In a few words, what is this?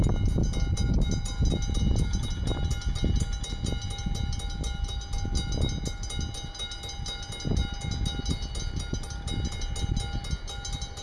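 wind, diesel locomotive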